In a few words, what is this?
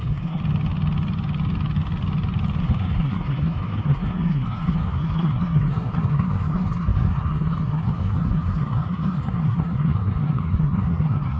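engine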